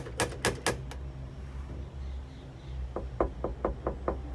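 Knocking on a wooden door: four or five sharp raps in the first second, then, after a pause, a quicker run of about eight duller knocks with the fist.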